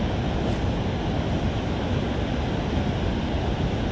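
Steady rush of water pouring through the open spillway gates of a dam and churning the tailwater below.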